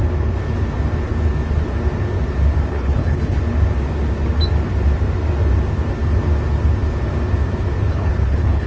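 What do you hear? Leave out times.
Steady low electrical hum with a faint, steady high-pitched tone above it. No distinct clicks or other events stand out.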